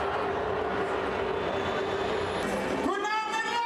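Loud live concert sound in a crowded hall, overloaded and smeared by the camera's microphone, with one steady tone running through it. About three seconds in, it cuts to a single held high note with a clear pitch from the stage.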